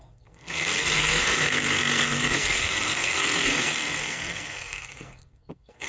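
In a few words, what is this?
power drill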